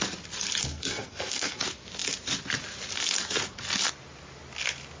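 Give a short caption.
Hands squishing and pulling apart slime, giving a dense run of irregular crackling, popping clicks. First a blue slime pressed in a bowl.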